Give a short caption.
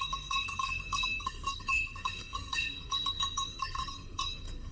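Bells on grazing Valais Blackneck goats ringing and clinking continuously, with rapid, irregular strikes as the animals move their heads to feed.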